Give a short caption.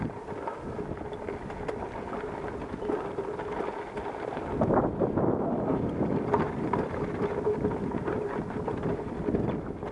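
Mountain bike riding fast down a dry dirt and gravel singletrack: tyres rolling and crunching over loose stones, the bike rattling with scattered clicks, and wind noise on the microphone.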